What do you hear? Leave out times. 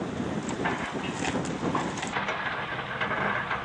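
Heavy machinery working at a rubble-crushing site: a steady mechanical rumble with clatter and hiss.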